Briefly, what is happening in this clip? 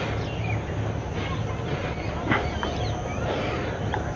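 Outdoor ambience of many birds chirping and calling, short quick chirps scattered throughout, over a steady high tone, with a few sharp clicks.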